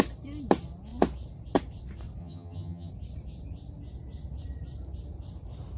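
Four sharp clicks about half a second apart in the first two seconds. After that comes a faint, high chirping call repeated about three to four times a second, of the insect or bird kind.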